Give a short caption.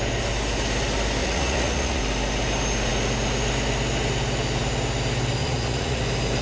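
Peterbilt semi-truck's diesel engine running steadily as the truck creeps along at low speed.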